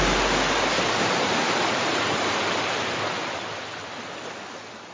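A steady rushing hiss, like running water or noise, fading out gradually to silence.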